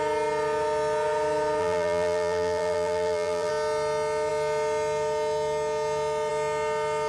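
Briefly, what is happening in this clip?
Diesel locomotive air horn sounding one long, loud, steady blast, a chord of several tones together, as the train signals its departure.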